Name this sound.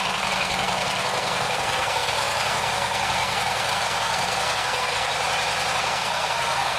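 motorcycle engine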